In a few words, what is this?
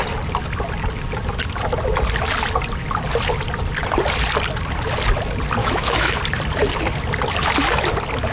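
kayak paddle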